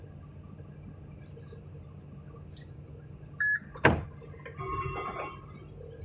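Kobelco excavator's diesel engine idling with a steady low hum, heard from inside the cab. About three and a half seconds in comes a short high tone, then a single sharp knock, the loudest sound. A brief squeal lasting under a second follows.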